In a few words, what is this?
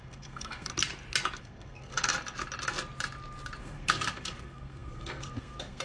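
vacuum clamp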